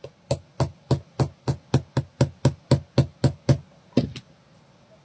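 Quick, evenly spaced knocks, about fifteen at some four a second, as a link pin in a metal watch bracelet is hammered out with the closed blades of a pair of scissors. The knocking stops a little past three and a half seconds in.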